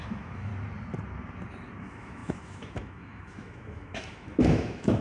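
A 2011 Ford F-150's rear door shut with a heavy slam about four and a half seconds in, followed by two smaller knocks. Before that, only faint handling rustle.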